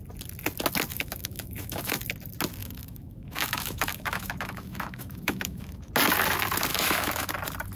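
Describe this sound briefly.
Thin ice cracking and crunching under boots stepping slowly over it, with sharp cracks and several longer crackling crunches.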